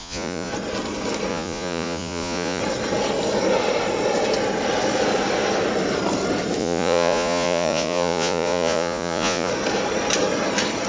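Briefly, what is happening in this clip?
Beef cubes sizzling on a hot flat-top griddle, with metal spatula strikes and scrapes clicking on the steel plate.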